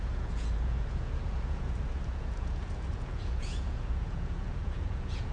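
Steady low outdoor rumble, with four short high chirps scattered through it. The clearest chirp, about three and a half seconds in, sweeps downward.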